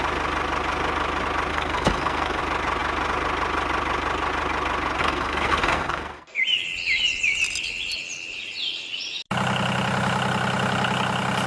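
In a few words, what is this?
drone, birds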